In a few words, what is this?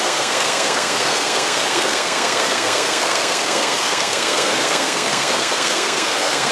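river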